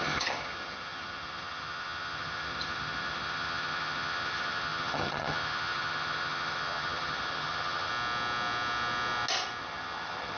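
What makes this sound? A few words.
compressed air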